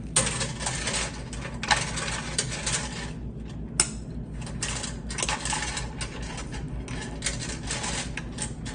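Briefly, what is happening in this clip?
A few separate clicks and knocks of a wooden candle lantern's metal latch and lid being handled.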